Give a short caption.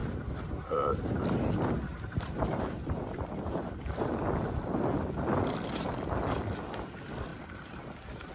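Wind buffeting the microphone over the rumble of an electric mountain bike's tyres on a dirt trail, with irregular knocks and rattles as the bike rides over bumps.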